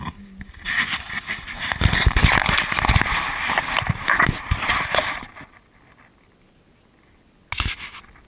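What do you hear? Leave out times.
Handling noise on a chest-mounted action camera.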